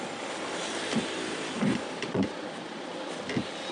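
A black rexine (vinyl leatherette) motorcycle seat cover being handled: about five short rustles and thumps, the loudest about two seconds in, over a faint steady background hum.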